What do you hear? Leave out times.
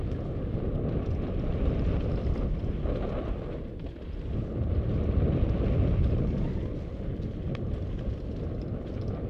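Wind rushing over a bike-mounted Contour+ action camera's microphone during a fast downhill mountain-bike descent, mixed with tyre and frame rumble from the dirt trail; the noise swells and eases with speed.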